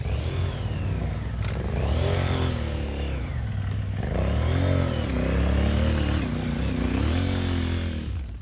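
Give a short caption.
Dirt bike engines running and revving as the bikes climb over rough forest ground.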